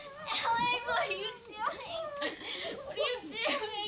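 A person's high-pitched voice in short phrases, its pitch sliding up and down, with no clear words.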